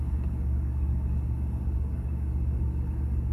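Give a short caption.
Steady low rumble of a car's idling engine heard inside the cabin.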